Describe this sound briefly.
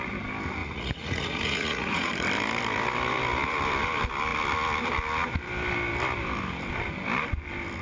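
Racing ATV engine under hard throttle, its pitch climbing and falling through shifts and throttle changes.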